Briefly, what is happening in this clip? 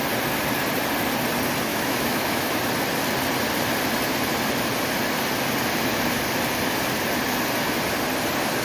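Heavy rain falling on a corrugated zinc roof: a loud, dense, steady hiss of countless drops striking the sheet metal.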